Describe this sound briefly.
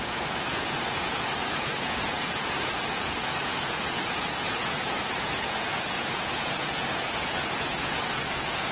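Steady, even hiss of noise that does not change.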